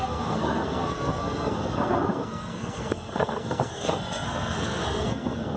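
Engine and road noise from inside a moving vehicle on a highway, a steady rumble throughout. A thin steady high tone sounds for the first couple of seconds, and a few sharp knocks come about three seconds in.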